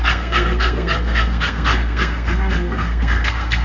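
Exotic bully dog panting rapidly, about four breaths a second.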